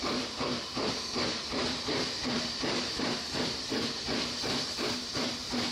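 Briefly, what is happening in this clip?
Steam locomotive working a train.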